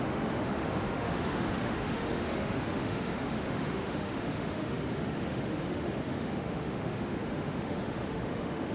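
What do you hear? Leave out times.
Ocean surf breaking on the shore in a steady, unbroken rush of waves, with wind on the microphone.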